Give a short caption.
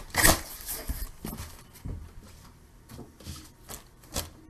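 Trading cards and their packaging handled close to the microphone: a scatter of light clicks and rustles.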